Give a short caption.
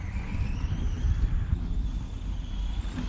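Electric motor and drivetrain of an Arrma Senton 4X4 radio-controlled short-course truck whining as it drives through snow, the pitch rising and falling with the throttle.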